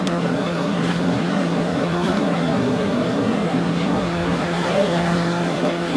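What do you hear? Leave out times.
A steady, loud machine hum like an idling motor, holding a low drone with a few overtones. A few faint, separate clicks from a ratchet wrench tightening a steel oil drain plug on the oil pan.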